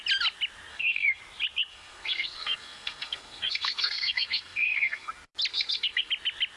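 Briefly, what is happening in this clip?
Songbird singing a repeated phrase.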